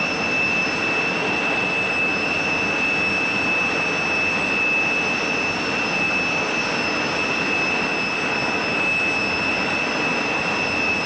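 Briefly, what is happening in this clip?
Fouga Magister's twin Turbomeca Marboré turbojets running steadily at ground idle, a high steady whine over a broad rushing noise.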